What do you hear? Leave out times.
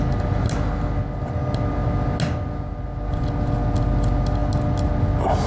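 A few faint sharp clicks and taps as decorative screw caps are turned by hand onto the fixing screws of a slate nameplate.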